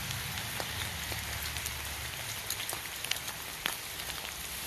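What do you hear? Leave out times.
Light rain pattering on wet surfaces, with scattered single drip ticks throughout and a low rumble over the first two-thirds.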